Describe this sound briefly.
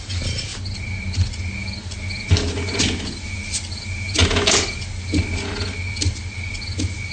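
Hushed night-time house ambience with crickets chirping steadily and faintly, and a few soft footsteps on a staircase.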